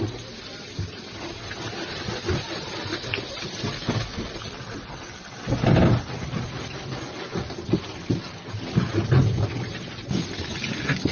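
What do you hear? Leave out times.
Water running from a hose and splashing steadily, with a few sharp knocks now and then.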